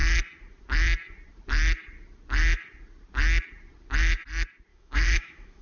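Mallard duck quacking over and over, about eight loud, short quacks evenly spaced a little under a second apart, with one shorter quack in between near the middle.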